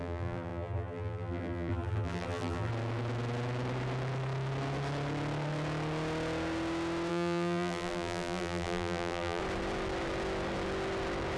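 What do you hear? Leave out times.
Onboard sound of a Spec Racer Ford's engine at racing speed, loud.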